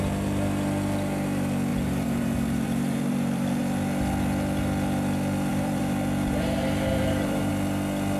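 Outboard motor driving a wooden boat, running steadily at an even speed.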